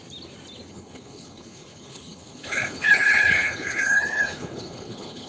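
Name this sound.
rooster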